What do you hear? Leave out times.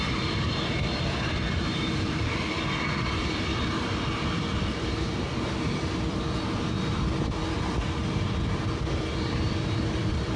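Jet airliner engines running, a steady whine with level tones over a constant rumble.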